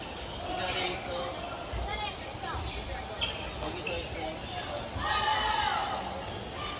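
Badminton hall ambience: short racket-on-shuttlecock hits and players' voices echoing in a large gymnasium, with one call rising out of the chatter about two-thirds of the way in.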